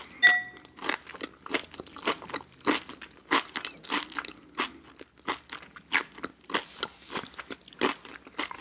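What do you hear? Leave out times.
Close-miked chewing and crunching of a chopped lettuce salad by two people eating, with wet mouth sounds.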